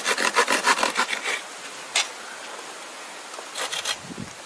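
Hand saw cutting a piece of wood on a stump: a quick run of short, rasping strokes for the first second and a half, a single stroke about two seconds in, and a few more strokes near the end.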